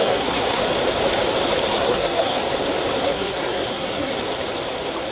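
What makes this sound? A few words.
river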